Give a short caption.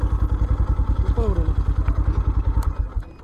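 Yamaha FZ V3's single-cylinder engine running at low speed as the motorcycle slows to a stop. Its beat slows and becomes evenly spaced.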